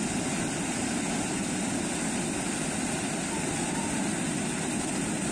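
Steady running noise of a small boat's motor, even in level with no change in pitch. A faint short whistle comes about three and a half seconds in.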